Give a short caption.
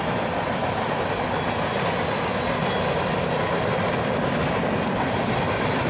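Union Pacific freight cars rolling past at speed: a steady rumble of steel wheels on rail with a rapid, continuous clatter over the rail joints, rising and falling gently as the autoracks, covered hoppers and tank cars go by.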